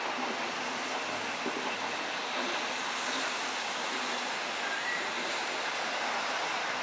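Steam-hauled goods train moving away along the line, heard as a steady, even rush of distant running noise.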